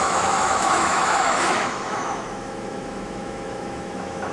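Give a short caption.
1983 Matsuura MC-760-V2 CNC vertical machining center running with its spindle at about 1,000 RPM during an X-axis table traverse.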